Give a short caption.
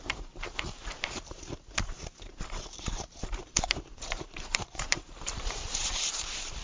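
Mouthfuls of fresh, powdery snow being bitten and chewed close to the microphone: a dense, irregular crunching and crackling, with snow crushed in the hands, over a steady low rumble.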